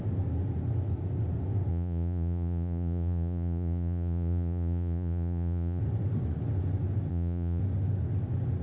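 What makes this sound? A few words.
ferry engine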